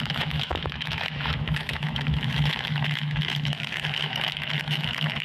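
Clear plastic sleeve crinkling and crackling as it is torn open and pulled apart by hand, over a steady low engine-like hum.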